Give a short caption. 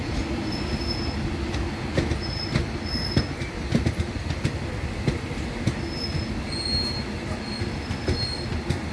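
Rovos Rail passenger coaches rolling past, their wheels rumbling and clicking over the rails in a steady run of knocks.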